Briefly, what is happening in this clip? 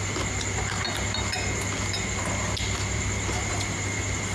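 Wooden chopsticks clicking and tapping against ceramic bowls and a glass bowl while eating.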